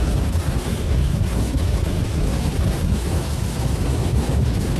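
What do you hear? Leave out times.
Wind buffeting the microphone of a camera on a moving motorcycle: a heavy, steady rushing rumble.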